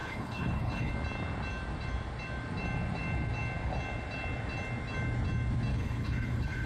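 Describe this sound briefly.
A car passes over the road.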